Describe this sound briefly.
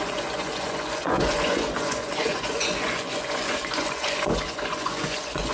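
Wooden spoon stirring a thick blended pepper and onion base frying in palm oil in a stainless steel pot: a faint, steady sizzle with soft scraping.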